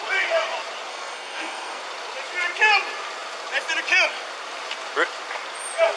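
Brief, indistinct voices of people talking a few words at a time, over a steady hiss of street noise picked up by a body-worn camera's microphone.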